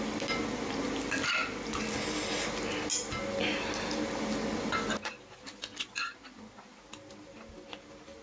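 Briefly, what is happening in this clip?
Metal spoon and fork clinking and scraping on ceramic plates during eating.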